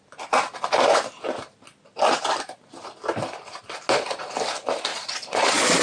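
Small cardboard box being opened by hand: its packing tape is slit with a knife and the flaps are pulled apart in a series of short scratchy crackles. Near the end comes a steadier crinkling of bubble wrap.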